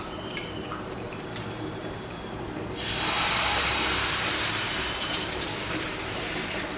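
Pearl millet dosa batter sizzling as it is poured onto a hot tawa, a sudden hiss about two and a half seconds in that slowly fades while the ladle spreads the batter in circles. A few faint clicks come before it.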